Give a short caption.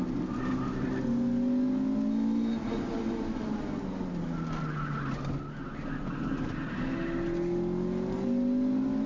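Honda Integra's four-cylinder VTEC engine and exhaust, heard from inside the cabin during hard driving. The engine note climbs under acceleration and drops away when the driver lifts off, and this happens several times over.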